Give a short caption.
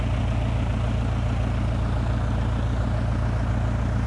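Steady low drone of an idling engine.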